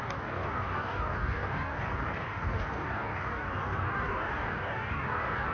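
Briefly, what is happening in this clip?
Steady open-air background noise: an even low rumble with hiss and no clear single source.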